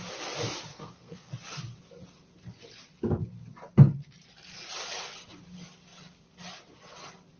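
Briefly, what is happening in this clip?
Plastic bags rustling and crinkling in irregular bursts as items are handled and unwrapped.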